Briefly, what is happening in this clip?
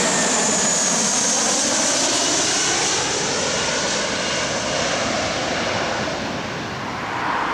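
An Airbus A321 airliner's jet engines on landing approach, passing low overhead.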